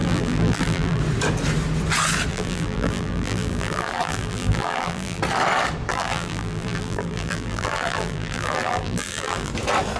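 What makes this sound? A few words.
trowel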